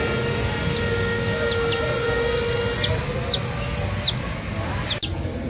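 Newborn chick peeping: a run of about eight short, high peeps, each falling in pitch, starting about one and a half seconds in, over steady background noise.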